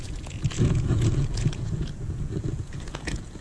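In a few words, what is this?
fish splashing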